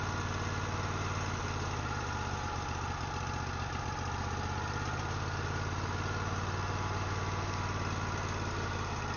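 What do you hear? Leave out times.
Wood-Mizer hydraulic portable sawmill's engine running steadily, a constant low drone with no change in speed.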